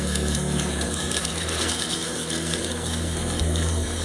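Vintage Merrow three-thread serger, driven by a clutch motor, running steadily at speed with a fast, even clatter as it stitches and trims the edge of a thin fabric and runs on into chaining off the thread.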